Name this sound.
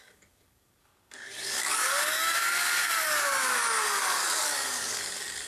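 drill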